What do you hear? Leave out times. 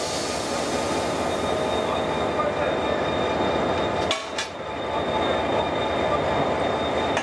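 Steady running noise of an idling Korail diesel locomotive beside its coupled coach.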